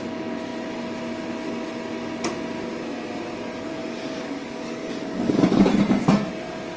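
Chip conveyor on a CNC lathe running after its start button is pressed: a steady electric motor and gear hum, with a click just after the start and a louder rattling for about a second around five and a half seconds in.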